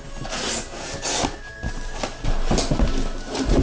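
Cardboard shipping case being handled open: flaps and cardboard scraping and rustling, with two dull thumps about three seconds in and near the end as the sealed card boxes inside are moved.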